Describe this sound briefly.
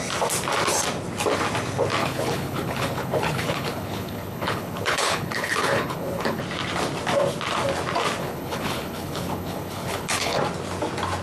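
Clear plastic toy packaging crinkling and rustling as small plastic bicycle parts are pulled out of it and set down on a table, with a few sharper clicks and knocks.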